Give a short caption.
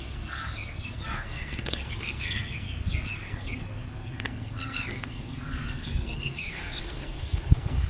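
Small birds chirping over and over, short quick calls that often slide downward in pitch, over a steady low rumble and a thin high hiss of outdoor background.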